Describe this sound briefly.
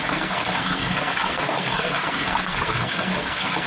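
Stream water trickling and flowing steadily.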